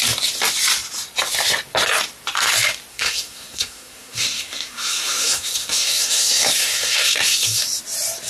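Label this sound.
paper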